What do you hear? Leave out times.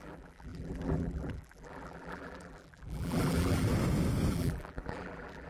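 Water squirted in spurts from a hydration-pack bladder, splashing onto the hot clutch cover of an enduro motorcycle.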